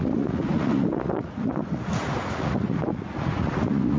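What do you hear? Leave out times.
Wind buffeting an outdoor microphone in uneven gusts.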